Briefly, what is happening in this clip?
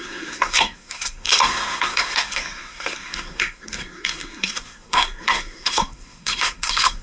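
Irregular clicking and scraping of a small hand tool picking sawdust and grime out of a Husqvarna chainsaw's bar-mount and clutch area with the bar removed.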